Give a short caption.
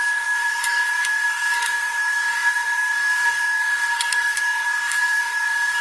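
Scattered faint clicks of a metal spoon and fork on a plate as someone eats, over a steady high-pitched hum.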